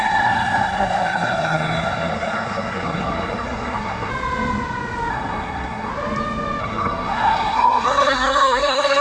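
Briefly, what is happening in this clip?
Fire truck siren wailing.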